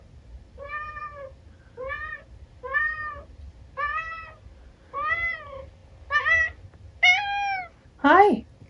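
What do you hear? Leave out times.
Cat meowing over and over with a plush toy in its mouth.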